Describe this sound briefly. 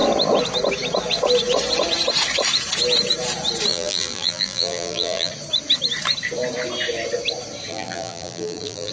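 Newly hatched ayam kampung chicks peeping rapidly and continuously, high and thin, over their broody hen's low, soft clucking.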